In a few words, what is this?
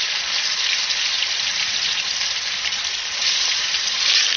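frying fish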